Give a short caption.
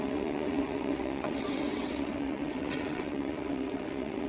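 John Deere 953MH tracked harvester running steadily under load, its engine and hydraulics making a constant drone with a steady whine, as its Waratah 622B head feeds and processes a stem. Several short, sharp hissing bursts break through, the head's saw cutting the stem to length.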